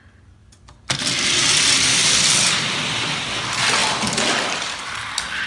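Die-cast toy cars released at the start gate with a sharp snap about half a second in, then rolling down a toy gravity race track with a loud, steady rattling rumble for about five seconds, dying away near the end.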